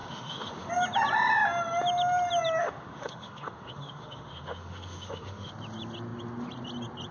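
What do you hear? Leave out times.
Baby chicks peeping continuously in rapid, high, short notes.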